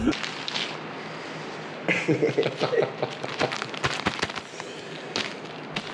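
Clear plastic bag crinkling as it is handled right up against the microphone: a dense run of sharp crackles, thickest in the middle.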